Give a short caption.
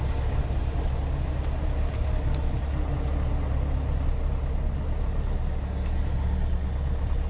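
A Piper Warrior's four-cylinder Lycoming engine and propeller run at low power, heard from inside the cockpit as a steady low drone during the landing rollout on the runway.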